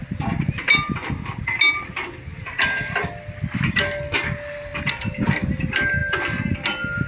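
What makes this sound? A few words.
tubular chimes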